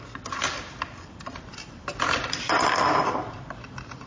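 Small metallic clicks and ticks of loose screws and a screwdriver on a router's circuit board, then a louder metal clatter and rattle lasting about a second, from about two seconds in, as the thin metal antenna bracket is worked free of the board.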